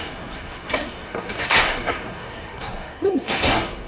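A door opening and shutting, with a few knocks and clunks. The loudest clunk comes just under two seconds in, and a double clunk follows near the end.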